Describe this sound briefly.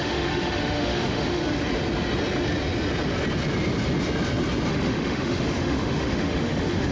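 Freight cars of a merchandise train (covered hoppers and boxcars) rolling past at steady speed: a continuous, even rumble of steel wheels on rail.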